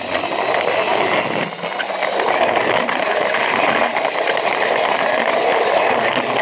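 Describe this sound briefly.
Battery-powered Plarail toy train running along plastic track: a steady whirring from its motor and gears, with frequent clicks and rattles from the wheels on the track.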